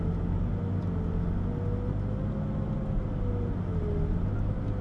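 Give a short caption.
Backhoe's diesel engine running steadily while digging.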